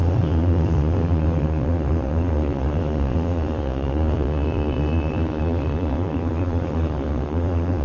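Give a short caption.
Steady low rumble of city road traffic, with a faint steady hum running under it.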